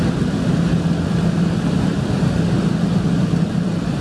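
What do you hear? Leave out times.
Cabin noise of a de Havilland Canada DHC-6-300 Twin Otter in flight: the steady drone of its twin turboprop engines and propellers.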